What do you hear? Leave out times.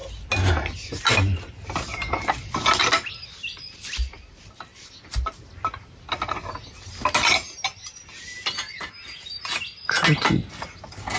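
Steel T-post puller being worked on a star picket: irregular metallic clanks, clicks and scraping as the lever handle is pumped and the steel post is drawn up out of the ground, with a few sharp loud clanks.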